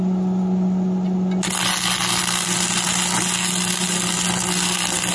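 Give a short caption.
Stick-welding arc from a Lincoln AC-225 AC welder crackling steadily as a bead is run on the steel plow mounting bracket.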